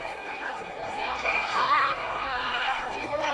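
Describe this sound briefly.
Many voices of players and sideline spectators calling and shouting over one another during a girls' lacrosse game.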